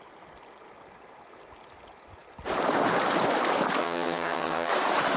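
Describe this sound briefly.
Running water of a shallow river.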